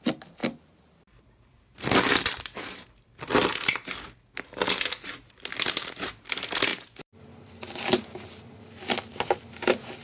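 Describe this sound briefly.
Slime being pressed, squeezed and kneaded by hand: quick runs of small crackling pops and squelches from air pockets bursting in the slime.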